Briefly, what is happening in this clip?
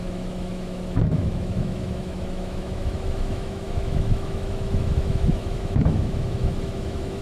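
Aerial fireworks shells bursting.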